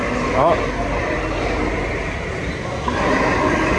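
Steady background din of a big-box store interior, with faint voices from about three seconds in. A man says "oh" about half a second in.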